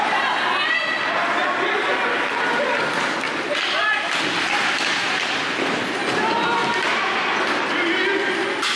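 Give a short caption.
Ice hockey game in play: indistinct voices of spectators and players throughout, with repeated sharp thuds and slams of the puck and players hitting the boards.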